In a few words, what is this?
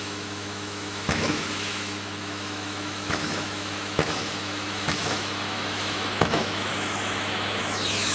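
hum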